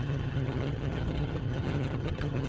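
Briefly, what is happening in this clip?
Vehicle driving on an unpaved dirt road, a steady engine and tyre rumble.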